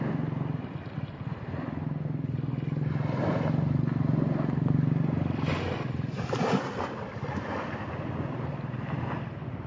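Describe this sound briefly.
Small waves washing on a sandy shore.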